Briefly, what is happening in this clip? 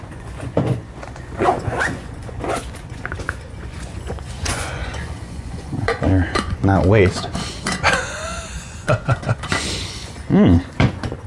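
Scattered clinks and knocks of glass beer bottles and other items being handled and set down on a table.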